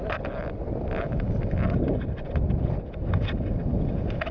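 Heavy wind rushing over the camera microphone in paraglider flight, with scattered short clicks and rattles.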